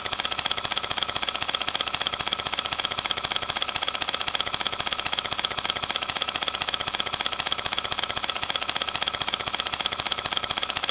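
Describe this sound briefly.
Cine film projector running, its film transport making a steady, fast mechanical rattle that does not change.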